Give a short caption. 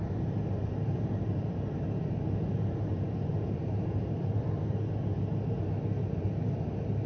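Tractor engine running steadily, heard from inside the cab.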